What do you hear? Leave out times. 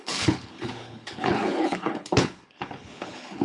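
Hands handling a stainless-steel toaster and its plastic wrapping on a wooden table: rustling.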